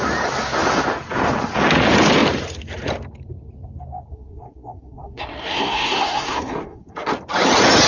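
Electric 6S RC truggy tearing across loose, dusty dirt, its tyres and brushless motor swelling and fading as it makes passes. The sound turns loud and steady near the end as the truck closes in.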